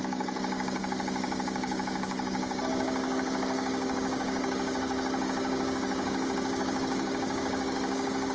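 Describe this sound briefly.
Small stationary engine running steadily, driving a posho mill that grinds grain into flour.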